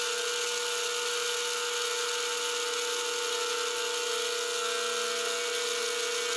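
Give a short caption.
Overhead drive motor spinning the drilling frame's cutter on a rose engine lathe, a steady high whine.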